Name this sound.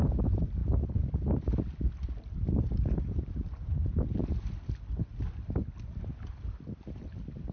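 wind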